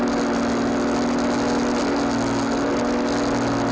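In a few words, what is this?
lawn mower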